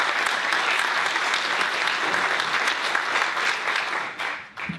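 Audience applauding in a theatre: dense, steady clapping from a large crowd that dies away about four and a half seconds in.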